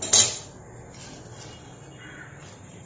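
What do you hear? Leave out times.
A hand handling a stainless-steel pot as herb leaves are pushed down into the water: a few scattered light knocks against the metal.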